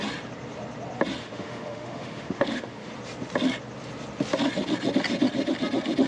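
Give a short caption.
Wooden block rubbing on a wooden board as it rolls a cotton-tinder strip back and forth: a Rudiger roll, the friction heating the cotton toward an ember.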